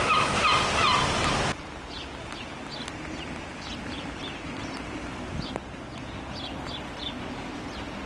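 A bird calling loudly in a quick series of pitched calls, which cuts off abruptly about one and a half seconds in. After that comes quieter outdoor background with faint high bird chirps and a single sharp click.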